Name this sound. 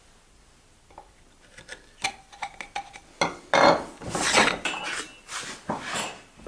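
hand saw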